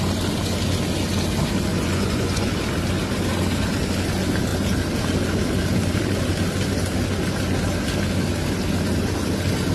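Steady rushing of a small river in flood, with water splashing down from a wall outlet into the current, over a low steady hum.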